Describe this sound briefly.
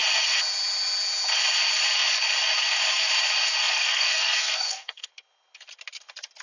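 Metal lathe running and machining a steel workpiece: a steady cutting noise with a faint high whine.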